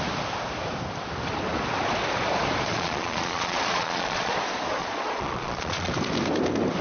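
Lake waves washing in, with wind buffeting the microphone. The surf swells up about two and a half seconds in, and a quick run of sharp ticks follows near the end.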